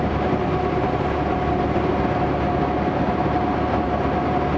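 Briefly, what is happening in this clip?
Steady cockpit noise of a Cessna 150 during landing and rollout: its four-cylinder Continental O-200 running throttled back under rushing air, with a steady whine.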